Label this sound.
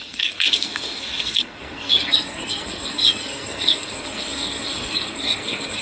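knife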